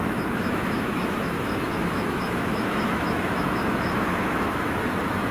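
Train hauled by an FS electric locomotive approaching along the track, a steady rumble and rail noise. Faint high chirps repeat about four times a second and stop about four seconds in.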